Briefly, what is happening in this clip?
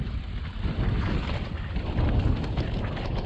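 Mountain bike descending a rough, rutted dirt trail: wind buffeting the microphone, with the bike rattling and the tyres knocking over bumps throughout.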